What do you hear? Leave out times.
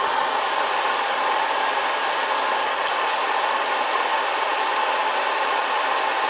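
Bench fume extractor fan running, a steady rushing hiss that starts abruptly and holds an even level throughout.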